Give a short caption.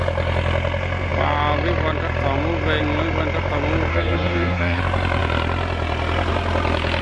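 Belarus 1025 tractor's turbocharged diesel running steadily under load as it pulls a tillage implement through dry soil.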